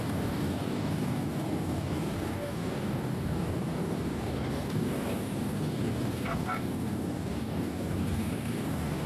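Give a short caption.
A long column of touring and cruiser motorcycles riding past in a steady, loud mass of engine rumble.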